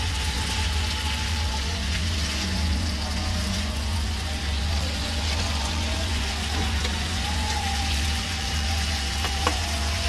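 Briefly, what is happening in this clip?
Sliced potatoes sizzling steadily in hot oil in a frying pan, over a low steady hum.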